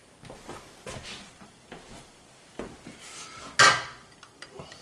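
Diced vegetables being scraped out of a small glass bowl into a frying pan with a silicone spatula: light taps and scrapes, and one sharp ringing clink of glass against the pan about four seconds in.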